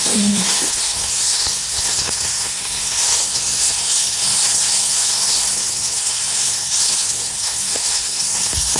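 Chopped onion, tomato, garlic and coriander sizzling in hot oil in a kadhai, stirred and turned with a metal spatula that now and then scrapes against the pan: the onion-tomato masala being roasted.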